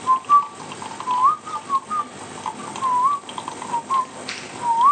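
Someone whistling a tune: a run of short notes with quick upward slides.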